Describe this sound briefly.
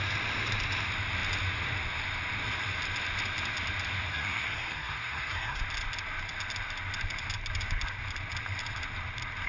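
Wind buffeting the camera's microphone and the rush of a mountain bike's tyres over loose volcanic gravel during a fast downhill run.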